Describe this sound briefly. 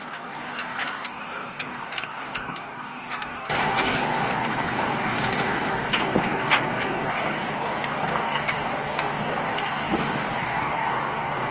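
Sharp clicks and knocks of metal equipment being handled.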